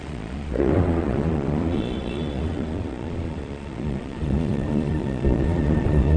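Singapore MRT train passing close by: a loud rumble of wheels on the track that sets in suddenly about half a second in and swells again near the end.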